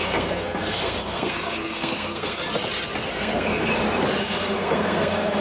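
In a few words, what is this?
train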